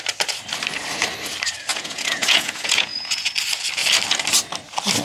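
Pages of a Bible being turned and handled: a string of irregular soft paper rustles and flicks.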